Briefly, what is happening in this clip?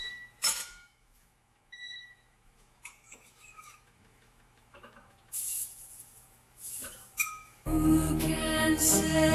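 Kitchen cooking noises: a plastic spatula scraping and tapping in a nonstick frying pan in irregular short bursts.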